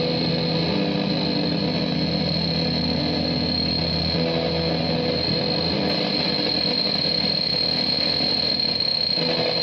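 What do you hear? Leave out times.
Electric guitar played through the LSDelay, a homemade delay pedal.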